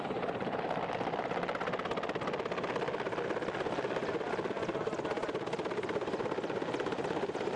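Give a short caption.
Helicopter heard from inside its cabin.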